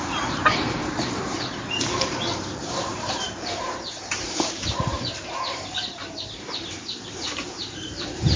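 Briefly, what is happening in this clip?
Outdoor ambience of small birds chirping in short, scattered calls, with a few low rumbling buffets on the phone's microphone.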